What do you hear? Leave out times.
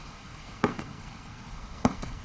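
A basketball being dribbled on a concrete driveway.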